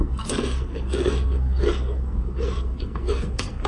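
A person chewing a crunchy tortilla chip dipped in cheese sauce, close to the microphone: repeated crisp crunches of uneven spacing over a faint low hum.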